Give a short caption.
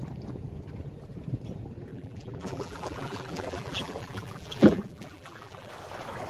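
Hooked swordfish thrashing at the surface beside the boat.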